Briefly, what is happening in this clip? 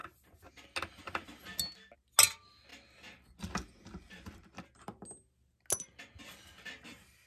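Metal tools and parts clinking and clanking against a chainsaw as its clutch is worked loose and off the crankshaft.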